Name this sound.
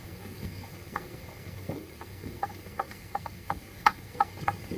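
hand tool work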